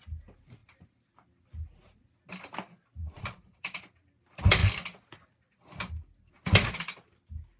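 2006 Yamaha WR250F four-stroke single being kicked over on a cold start: a string of low thuds with a clatter roughly every second, the loudest about four and a half and six and a half seconds in, and the engine does not catch.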